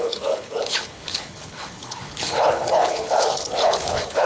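American Staffordshire terrier growling in short, rough bursts as it hangs by its jaws from a bicycle tire on a rope. The growls get louder about halfway through.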